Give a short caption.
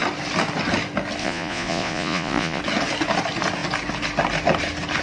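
Wire whisk beating flour into a thin batter in a plastic bowl: a continuous quick scraping and clicking of the wires against the bowl.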